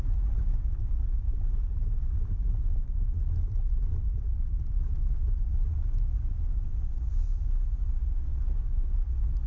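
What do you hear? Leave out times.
A 4x4 vehicle driving slowly up a gravel trail: a steady low rumble of the engine and tyres on loose stone, with a faint engine hum above it.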